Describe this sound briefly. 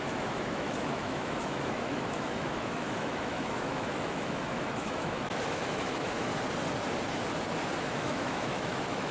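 Steady rushing of the Krimml Waterfalls, a tall cascading mountain waterfall, with no break.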